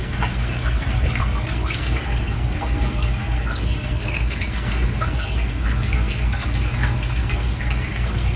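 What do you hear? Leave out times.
Aquarium water bubbling and trickling from the tank's sponge filters: many small, irregular drips and pops over a steady low hum.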